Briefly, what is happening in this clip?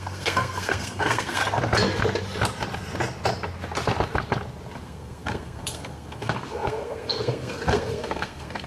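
Irregular clicks, knocks and rustles of hands handling parts and a handheld camera, with several sharper knocks.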